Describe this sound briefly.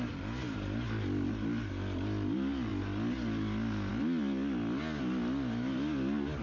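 Enduro motorcycle engine ridden hard over an off-road course, its pitch constantly rising and falling with the throttle and gear changes.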